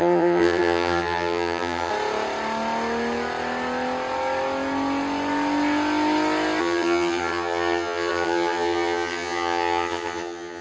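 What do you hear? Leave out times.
Supercharged VQ37VHR 3.7-litre V6 of a Nissan 370Z Nismo on a chassis dyno, on a baseline power run.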